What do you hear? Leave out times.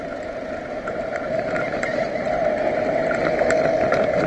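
Riding noise of a bicycle on asphalt, heard from a camera mounted on the bike.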